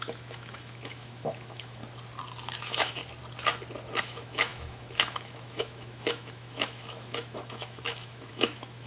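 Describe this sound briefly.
Close-up chewing of crunchy shredded green papaya salad: irregular crunches, wet mouth clicks and smacks, with a steady low hum underneath.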